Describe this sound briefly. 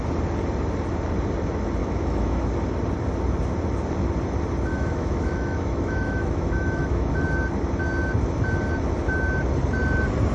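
Heavy diesel earthmoving plant running with a steady low rumble.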